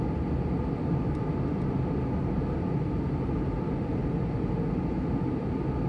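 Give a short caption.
Steady in-flight cabin noise of an Airbus A320-214, heard from a window seat over the wing: the drone of its CFM56-5B turbofan engines mixed with the rush of airflow.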